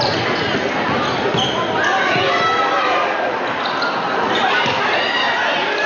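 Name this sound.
basketball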